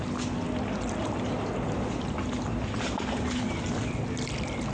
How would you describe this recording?
Kleine Wellen, Lienenflugzeug, Kinder, Eltern, Kirchengeläut.